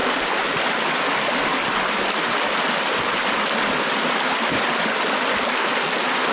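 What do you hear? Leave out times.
Small rocky woodland stream running over stones in shallow riffles, a steady rush of water.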